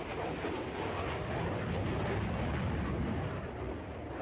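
Loud jet noise from the F-35C Lightning II's single F135 afterburning turbofan, a deep steady rumble that eases a little near the end.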